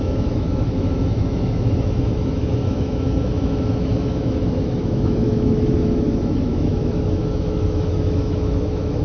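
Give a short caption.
Steady in-flight cabin noise of a Boeing 787 airliner: a constant hiss and low rumble with a faint steady whine.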